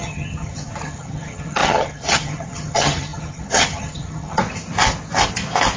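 Kitchen knife chopping on a cutting board, mincing ingredients finely: separate, irregularly spaced knocks, about one or two a second, starting about one and a half seconds in.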